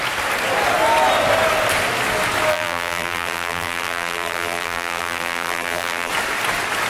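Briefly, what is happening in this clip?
Concert audience and orchestra applauding, a steady dense clapping, with a few voices calling out over it.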